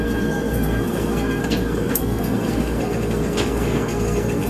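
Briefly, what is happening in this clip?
Shinano Railway SR1 series electric train heard from on board as it slows.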